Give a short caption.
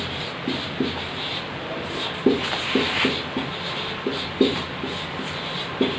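Marker pen writing on a whiteboard: a run of short, irregular squeaks and taps as a line of text is written out.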